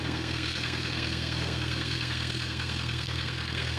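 Cessna 172's piston engine and propeller running at low taxi power, a steady low drone with a higher hiss over it. A single short click about three seconds in.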